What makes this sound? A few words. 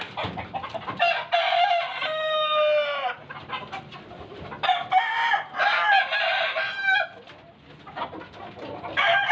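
rooster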